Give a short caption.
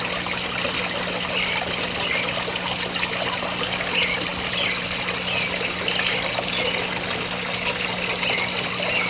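Water steadily trickling and splashing down small garden fountains, a rock waterfall fountain and a statue fountain, with a steady low hum underneath.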